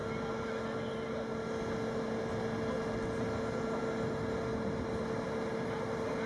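An engine running steadily with a constant whine over a low rumble, unchanging throughout.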